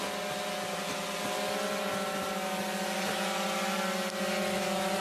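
Quadcopter drone hovering and flying, its electric motors and propellers making a steady multi-pitched buzzing whine that grows a little louder about four seconds in.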